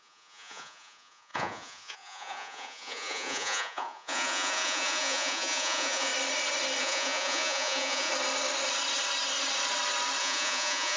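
A few light scrapes and knocks on wood. Then, from about three and a half seconds in, a benchtop bandsaw runs steadily, cutting a curved rocker shape out of a pine board.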